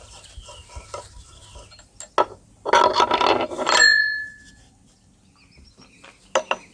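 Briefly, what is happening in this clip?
Metal parts and hand tools clinking and clanking against the aluminium crankcase of a Honda Tact AB07 scooter engine while its kickstart mechanism is assembled.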